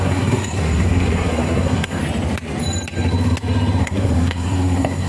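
A small engine running steadily with a low hum, and several sharp knocks about half a second apart in the middle.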